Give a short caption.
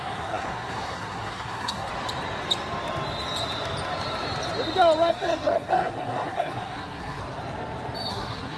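Indoor volleyball game play: the ball being struck and bouncing, short high sneaker squeaks on the court floor, and a steady din of spectator and player voices in a large gym.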